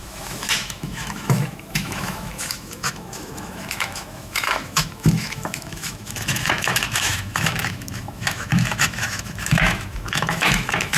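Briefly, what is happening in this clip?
Adhesive pull tabs being stretched and peeled out from under a smartphone's lithium-ion battery: irregular crinkling and tearing of plastic film, mixed with scattered sharp clicks and taps of the tools and phone on the work surface.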